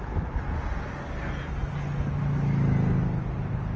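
Road and engine noise from a moving car, with a low engine hum that swells to its loudest about three seconds in and then eases.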